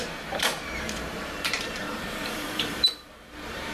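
A few light clicks and knocks, like tools or parts being handled in a workshop, over a steady low hum; the sharpest knock comes about three seconds in, then the sound drops out briefly before the hum returns.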